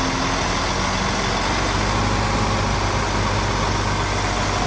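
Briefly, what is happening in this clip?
Heavy diesel engine of earthmoving machinery running steadily.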